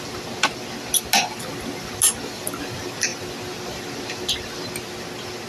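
Forks clicking against plates while eating, about six scattered sharp clicks with the two loudest in the first half, over a faint steady hum.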